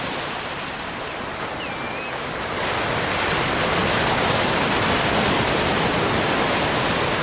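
Soft rushing of surf, a wash of noise that swells about two and a half seconds in and slowly eases off.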